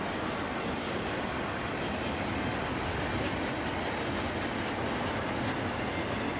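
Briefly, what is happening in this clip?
Empty double-stack intermodal well cars of a freight train rolling past on a curve: a steady rumble and rattle of steel wheels on rail, with high-pitched wheel squeal coming and going.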